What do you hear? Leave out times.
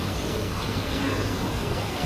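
Outdoor ambience: a steady background of faint, indistinct voices over a low hum.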